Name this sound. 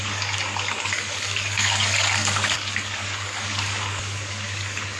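frying food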